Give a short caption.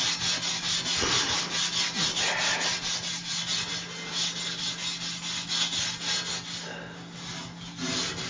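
Wire wool rubbed briskly back and forth over a Jaguar Mk2's chrome bumper: a fast, continuous scratchy scrubbing that stops briefly a few times. It is the worn, damaged chrome being scrubbed with wire wool to clean it up.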